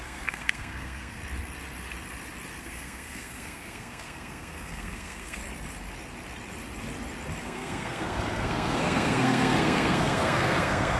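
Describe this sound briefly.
Road traffic: cars passing one after another.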